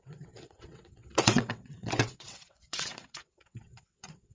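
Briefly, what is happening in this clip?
Hand-work on a refrigerator's copper refrigerant tubing at the compressor: small metallic clicks and clinks of tube and tool.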